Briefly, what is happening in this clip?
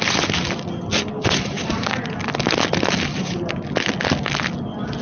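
Block of gym chalk being squeezed, broken and crumbled between fingers.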